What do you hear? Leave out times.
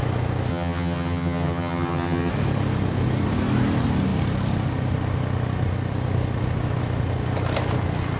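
Small motor scooter engine running steadily while riding, its pitch shifting a few times as the speed changes.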